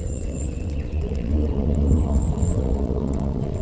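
Irregular low rumble of wind buffeting the camera microphone outdoors, growing louder about one and a half seconds in, with a few faint, short, high chirps in groups of two or three.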